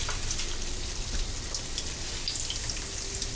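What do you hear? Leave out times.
Spinach fritter batter deep-frying in hot oil in a pan: steady sizzling with many scattered small crackles and pops.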